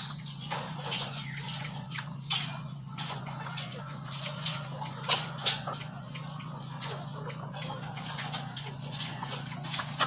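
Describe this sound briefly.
Laying hens in wire battery cages give short clucks and make scattered clicks, over a steady chirping of insects and a low steady hum.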